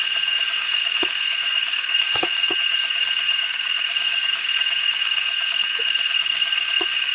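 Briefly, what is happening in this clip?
Steady low hum and hiss.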